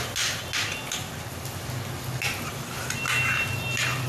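A metal spoon stirring thin prawn curry in a pot, clinking against the pot in about six sharp taps with a brief high scrape near the end, over a steady low hum.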